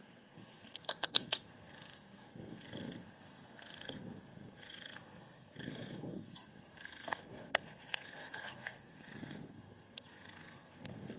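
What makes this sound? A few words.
cat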